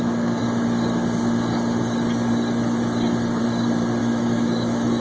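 A steady low hum, one unchanging tone over a faint hiss, with a single small click near the end.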